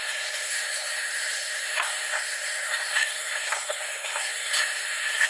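iRobot Roomba J7+ robot vacuum running as it cleans carpet strewn with test debris: a steady whirring with a thin high whine and a few sharp clicks, the loudest about one and a half seconds in.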